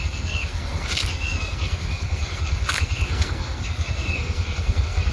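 Open-field ambience: small birds chirping briefly every second or so over a steady low rumble, with a few sharp clicks, one about a second in and two more past the middle.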